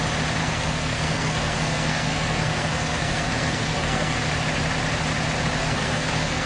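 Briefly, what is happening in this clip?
Heavy paving machinery's engines running steadily.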